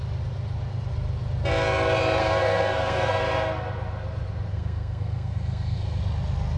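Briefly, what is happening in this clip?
Air horn of an approaching Kansas City Southern diesel locomotive sounding for a grade crossing: a long blast, another long, a short, a long, and a final short. Under it runs the low, steady rumble of the locomotives' diesel engines, growing louder as the train draws near.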